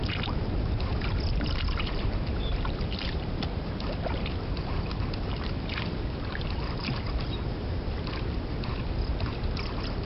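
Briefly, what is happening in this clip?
Small splashes and sloshes of hands working a plastic bottle trap in shallow muddy water, scattered through.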